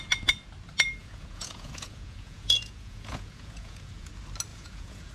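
Bowls and chopsticks clinking as the meal is laid out: a quick run of four ringing clinks near the start, another a moment later, and one more about halfway through.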